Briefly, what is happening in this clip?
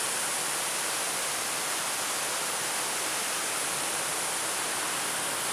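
Steady rush of a rocky forest river: an even wash of water noise that holds level throughout.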